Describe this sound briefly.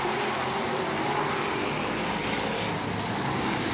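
A field of short-track race trucks running laps together at racing speed. The engine note swells and falls again several times as the pack comes past and goes through the turns.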